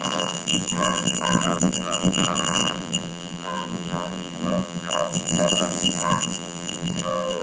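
Beagles baying as they run a rabbit: a string of short, pitched bawls from more than one dog. A steady high ringing and light crackling sit behind them.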